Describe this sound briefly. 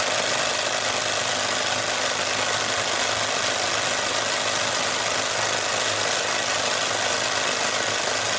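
Steady mechanical running sound with an even clatter, like a film projector, at an unchanging level throughout.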